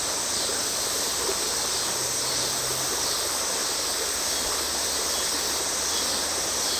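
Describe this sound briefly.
Steady high-pitched chorus of insects.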